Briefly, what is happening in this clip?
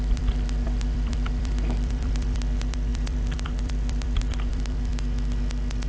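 Steady electrical mains hum with a continuous fine crackle of static from the recording setup.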